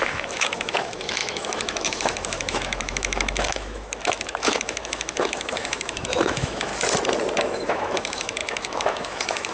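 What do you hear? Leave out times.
Footsteps crunching on a dry dirt-and-gravel hiking trail: irregular crunches and clicks over a constant fine crackle.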